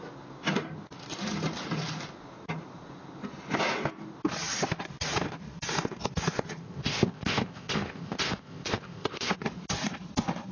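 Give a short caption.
Plastic and cardboard storage items and packaging being handled and set in place: a busy run of clicks, taps and light knocks, with a few short stretches of rustling and scraping.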